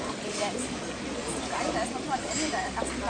Sternplatz Coffee Store, Bayreuth, Deutschland - Sternplatz Coffee Store
Sternplatz - Coffee Store